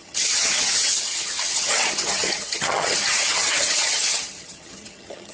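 Plastic shopping bag rustling and crinkling as it is handled, for about four seconds from just under half a second in, then a single faint click near the end.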